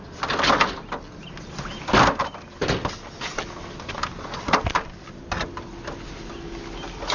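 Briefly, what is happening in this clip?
Doors and cargo being handled.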